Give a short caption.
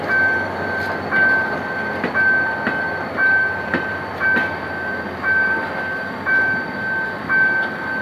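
Passenger coaches rolling past at low speed, wheels clicking over the rail joints.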